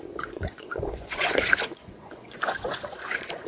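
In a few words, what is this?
water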